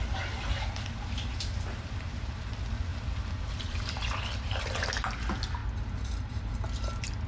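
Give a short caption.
Water poured into a stainless steel pot of rice and toasted vermicelli, with a wooden spoon stirring it.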